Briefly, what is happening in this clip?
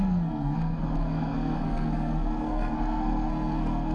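Sport motorcycle engine under way, pulling through the gears.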